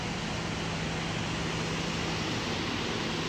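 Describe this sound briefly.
Caterpillar 240-tonne mining haul truck driving past.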